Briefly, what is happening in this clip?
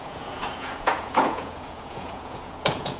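A door being worked: about six sharp clicks and knocks, unevenly spaced, over a low steady hum.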